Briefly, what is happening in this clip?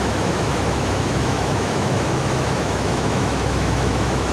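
A fast mountain stream rushing over boulders in shallow rapids, a loud steady wash of white water.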